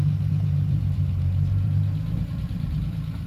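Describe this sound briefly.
Classic car engines running at low speed close by, a steady low idle burble.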